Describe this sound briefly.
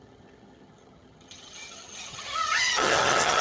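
Cordless drill driving screws into the base of a wooden post.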